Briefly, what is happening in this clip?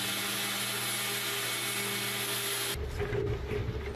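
A sharp knock.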